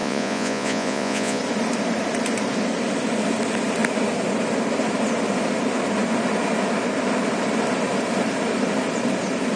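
Floodwater pouring from open crest gates and rushing down a concrete dam spillway: a steady, low rushing noise that doesn't let up.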